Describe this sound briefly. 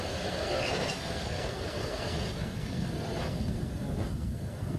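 Hi-rail truck running on railway track, heard from inside the cab: a steady low rumble.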